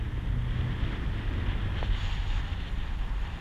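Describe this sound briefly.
A vehicle driving on a dirt forest road.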